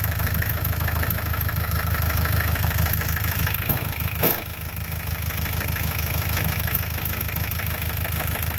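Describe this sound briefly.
Fiat Ducato 2.5 TD four-cylinder turbodiesel idling steadily.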